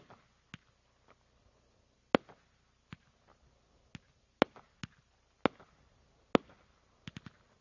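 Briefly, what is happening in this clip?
Consumer firework cake firing aerial shots in sequence.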